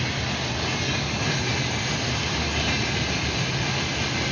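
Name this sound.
freight train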